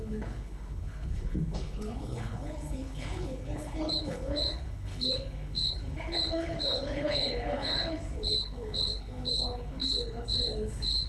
Casa de Gustavo, Montevideo, Uruguay - grillo en casa
after a short state of uncertainty the cricket carries on with it´s concert and the family is preparing dinner